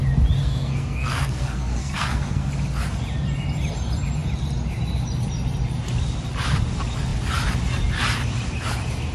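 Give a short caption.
Outdoor ambience: a steady low hum with a few faint, brief chirps or clicks scattered through it.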